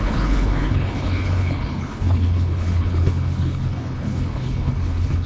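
A motor vehicle's engine running steadily nearby as a low drone, with a few short bird chirps.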